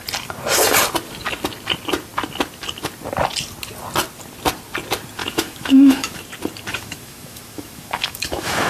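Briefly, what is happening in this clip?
Close-miked eating of spicy seafood instant noodles: wet chewing and crunching with a steady patter of small mouth clicks. Loud noodle slurps break in.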